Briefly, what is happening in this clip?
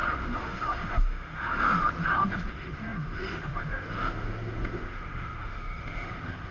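Several side-by-side engines idling and revving up and down in a crowded staging area.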